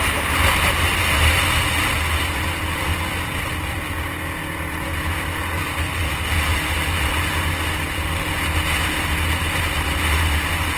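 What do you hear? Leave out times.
Motorcycle riding at road speed, heard from its onboard camera: a steady low engine drone mixed with wind rush on the microphone.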